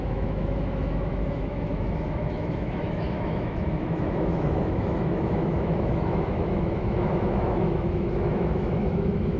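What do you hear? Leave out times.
SMRT Circle Line C830C metro train running through a tunnel, heard from inside the car: a steady rumble of wheels on rail under a motor whine.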